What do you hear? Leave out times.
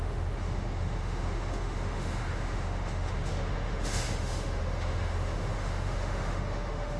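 Heavy diesel dump truck engines running steadily while tipping loads of dirt, with about five short, sharp air-brake hisses spread through.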